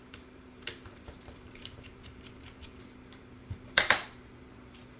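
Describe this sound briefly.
Small, scattered clicks and taps of a screwdriver backing out the keyboard screws of a Dell Latitude D420 laptop.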